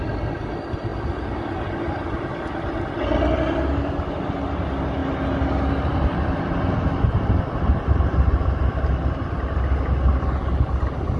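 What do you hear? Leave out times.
Punni Grain Cruiser combine harvester running steadily, its diesel engine and threshing machinery working together in a dense, continuous mechanical noise.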